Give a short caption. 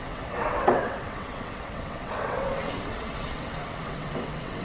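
Batter-coated potato balls deep-frying in hot oil in a small saucepan, a steady sizzle of bubbling oil.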